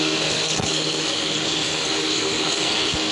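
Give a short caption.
Mc9060B wood round-stick milling machine running under load, its cutter head planing a wooden rod into a round stick as the feed rollers draw it through: a loud, steady whine and cutting noise with occasional knocks.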